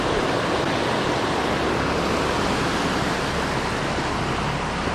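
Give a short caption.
Rushing creek water cascading over rocks, a steady loud roar.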